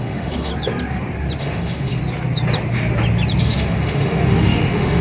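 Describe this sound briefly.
Chickens clucking.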